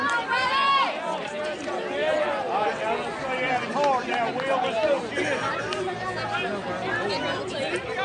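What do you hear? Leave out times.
Many voices of spectators and players talking and calling out at once, overlapping in a steady babble.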